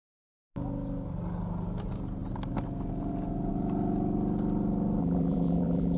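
After about a second of dead silence, a motor vehicle engine running steadily, growing louder about three and a half seconds in as it comes closer.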